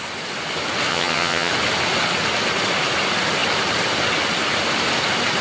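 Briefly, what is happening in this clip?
Steady rushing of water flowing along a small muddy stream channel.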